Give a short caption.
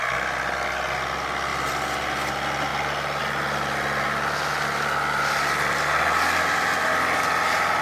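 Fiat 640 tractor's diesel engine labouring under a heavy load as it pulls a trolley of sugarcane.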